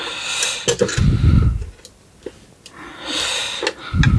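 A man breathing heavily close to the microphone, twice: each breath a hiss of air followed by a low rumble of air hitting the microphone. There is a sharp click about a second in.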